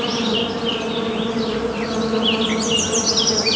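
Insect buzzing: a steady, even hum with many short, high, quick chirps over it that come thicker near the end.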